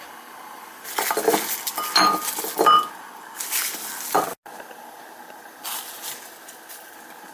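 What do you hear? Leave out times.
Dishes and bowls clinking and clattering in a few short bursts as breakfast is dished out.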